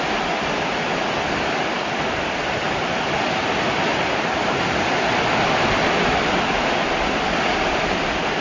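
Steady hiss of heavy hurricane rain pouring down on the yard and the metal porch awning.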